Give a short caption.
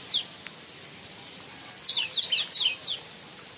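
A bird calling in bursts of quick, high, falling notes.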